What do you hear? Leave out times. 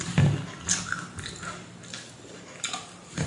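Close-up chewing of a mouthful of rice and fish curry.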